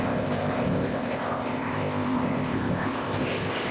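Engines of several banger-racing cars running and revving together, a steady blend of engine notes with the pitch drifting up and down.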